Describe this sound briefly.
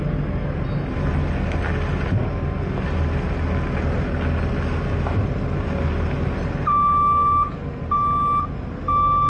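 JCB Loadall telehandler's diesel engine running steadily as the machine manoeuvres.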